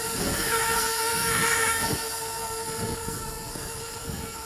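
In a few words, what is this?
quadcopter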